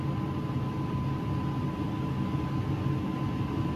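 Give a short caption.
Tractor engine running steadily, heard from inside the cab, with a thin steady whine above the engine hum.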